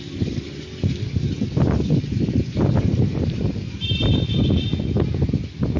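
Wind buffeting the microphone in uneven gusts, with a brief faint high tone about four seconds in.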